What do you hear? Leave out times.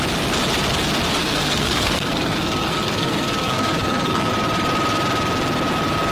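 UH-1Y Venom helicopter's twin turboshaft engines and rotor heard from inside the open-door cabin in flight: a loud, steady rush with a constant high turbine whine.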